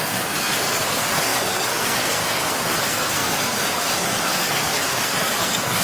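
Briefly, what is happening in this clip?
Heavy rain falling steadily, an even hiss with no single drops or rhythm standing out.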